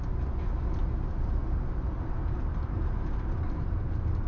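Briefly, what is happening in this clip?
Steady low rumble of a road vehicle driving along a city street, engine and road noise without a break.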